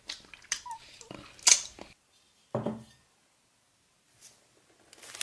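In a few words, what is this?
plastic bag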